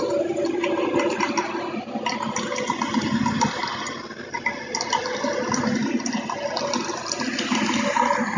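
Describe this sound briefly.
Vimukun single-serve pod coffee maker brewing: hot water gurgling and trickling into the mug, with small irregular pops.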